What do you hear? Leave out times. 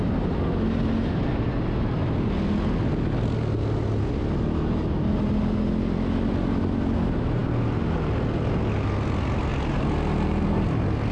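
CFMoto quad's engine running as the machine is ridden, its pitch rising and falling with speed.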